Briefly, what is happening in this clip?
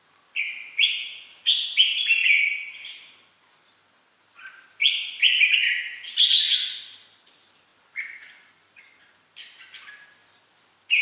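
Red-whiskered bulbul singing.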